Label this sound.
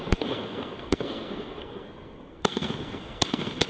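firework battery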